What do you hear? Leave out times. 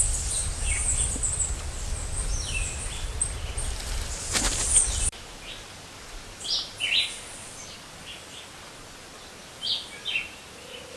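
Birds chirping over a low rumble.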